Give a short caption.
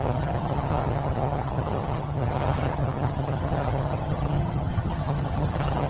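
Wind rushing over the microphone of a skier's camera during a fast descent, with the hiss and scrape of skis on packed snow.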